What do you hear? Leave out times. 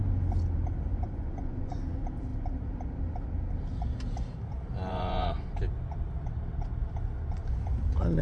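Road and engine noise inside a moving car.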